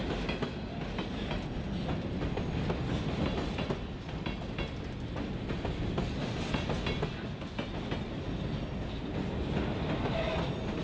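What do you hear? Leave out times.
Freight train of tank cars and boxcars rolling past: a steady rumble with the clickety-clack of the wheels over the rail joints.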